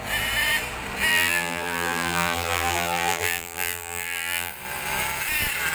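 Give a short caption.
Remote-control racing car's motor whining as the car speeds along the road, rising and falling in pitch several times.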